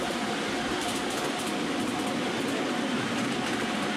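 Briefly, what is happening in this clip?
A miniature BR class 31 locomotive and its ride-on carriages running steadily along the track: continuous wheel-on-rail rumble with a faint steady whine and a few light clicks.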